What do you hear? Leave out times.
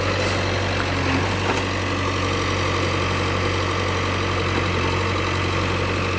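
JCB backhoe loader's diesel engine running steadily while the rear backhoe digs into a dirt mound.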